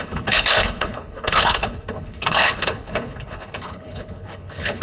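Ratchet wrench loosening the mounting bolts of a dirt late model's steering rack: several short bursts of clicking about a second apart, the strongest in the first three seconds.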